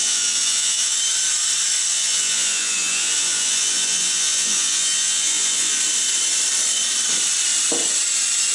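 Small remote-control toy helicopter hovering, its electric motor and rotor blades giving a steady high whine that dips briefly in pitch about two and a half seconds in.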